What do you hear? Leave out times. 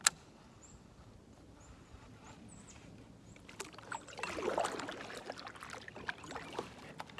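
Kayak paddle strokes splashing in still pond water, with water lapping against the plastic hull.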